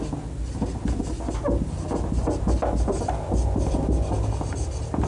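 Marker pen writing on a whiteboard: a run of short, irregular squeaks and scratches as each letter is stroked out.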